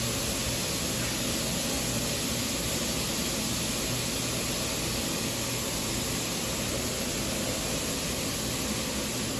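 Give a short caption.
Mark VII touch-free car wash gantry spraying pre-soak over a car: a steady hiss of spray nozzles over the low hum of the wash's pumps and motors.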